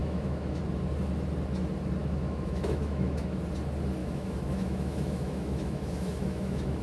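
A steady low machine hum, such as a fan or air conditioner running, with a few faint rustles of a chiffon saree being handled about two and a half seconds in.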